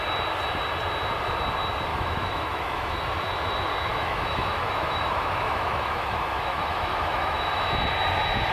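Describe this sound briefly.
Airliner engines running at a distance.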